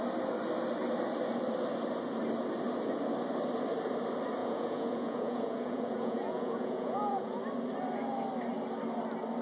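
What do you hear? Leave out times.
A pack of NASCAR Nationwide Series stock cars with V8 engines running at racing speed.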